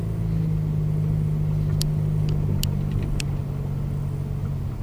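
Car engine running steadily, a low even hum heard from inside the cabin, with three short sharp clicks a couple of seconds in; the engine note eases slightly near the end.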